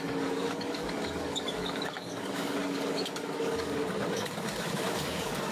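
A tank's engine running as the tank climbs onto a minivan and crushes it, with its tracks clanking and the van's metal crunching under the weight. A steady whine runs under dense clattering noise full of small sharp cracks.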